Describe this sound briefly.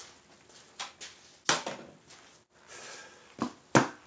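Scattered knocks and clatter of a person moving about in a garage.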